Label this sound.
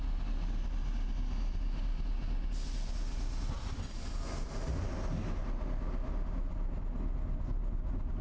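train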